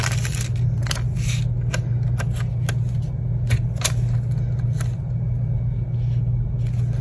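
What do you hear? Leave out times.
Crinkling of a translucent plastic sticker bag being handled.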